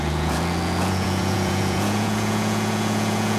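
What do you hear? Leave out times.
Detroit Diesel Series 60 inline-six turbo diesel idling steadily, with a high turbocharger whine over the engine note.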